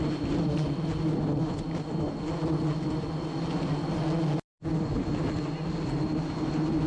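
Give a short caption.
Steady, dense buzzing drone of a large swarm of wild honeybees.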